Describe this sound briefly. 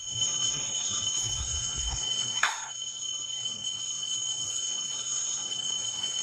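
Crickets and other night insects chirring steadily, several high trills layered together without a break.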